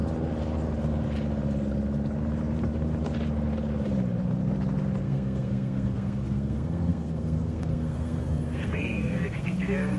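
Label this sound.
jet ski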